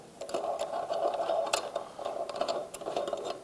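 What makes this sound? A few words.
thread insert tool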